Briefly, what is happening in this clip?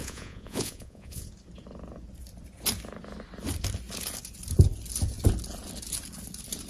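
Crinkling and rustling of a feather-and-tinsel teaser toy as a kitten bats at it, with scattered soft thumps of paws on a felt-covered surface.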